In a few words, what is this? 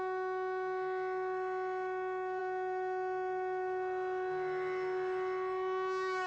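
conch shell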